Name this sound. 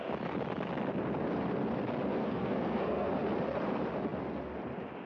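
explosion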